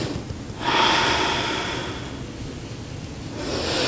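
A woman breathing audibly and deeply while holding a wide squat. A long, loud breath comes about a second in, and another starts near the end.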